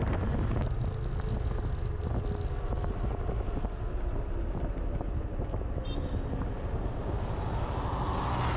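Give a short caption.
Small automatic motor scooter riding along at road speed, a steady engine drone with road noise.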